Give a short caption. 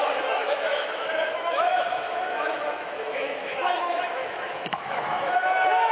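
Players' shouts and scattered voices from a thin stadium crowd at a soccer match.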